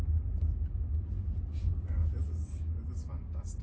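Steady low road rumble inside the cabin of a driverless Jaguar I-PACE electric car as it slows in city traffic, with faint voices.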